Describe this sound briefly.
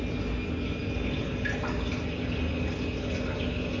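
Reef aquarium running: a faint, steady low hum from its equipment, with scattered drips and small splashes of water.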